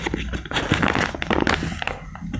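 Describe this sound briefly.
Paper spice sachet of ground black pepper crinkling and crackling as it is squeezed and shaken over a plate of dumplings.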